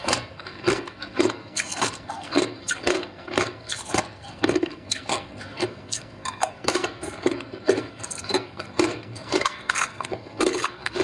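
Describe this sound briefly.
Hard clear ice bitten and chewed close to the microphone.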